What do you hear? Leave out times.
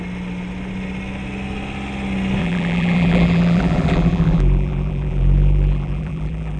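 Jeep Renegade's engine running as it drives along a dirt track.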